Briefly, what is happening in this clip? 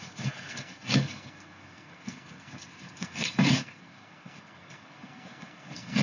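Knife cutting grilled meat on a cutting board.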